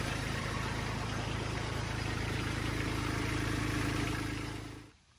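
Kubota LX2610's three-cylinder diesel engine idling steadily. The sound cuts off suddenly about four and a half seconds in, where the recording drops out.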